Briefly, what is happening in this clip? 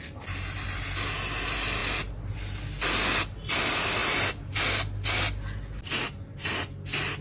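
Aerosol spray paint can hissing as it coats a tattoo machine frame white: a few longer sprays.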